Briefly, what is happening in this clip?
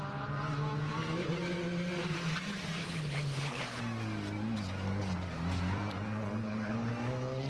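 Renault Clio race cars' four-cylinder engines revving hard and dropping repeatedly as they are driven through a slalom, the pitch rising and falling with each gear and turn.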